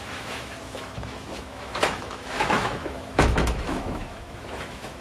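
A door being opened hard: a sharp knock about two seconds in, a heavier bang a little after three seconds, and another sharp click near the end.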